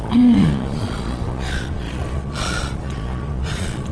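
A man acting the pain of a stab wound: a short groan with a falling pitch about half a second in, then breaths drawn about once a second.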